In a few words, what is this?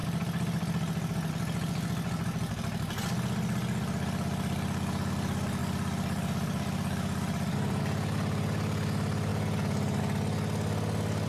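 go-kart engine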